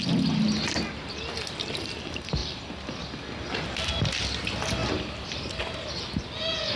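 Water poured from a plastic bottle trickling and splashing faintly onto a car's bonnet and windscreen. In the background, an animal gives a series of short calls in the second half.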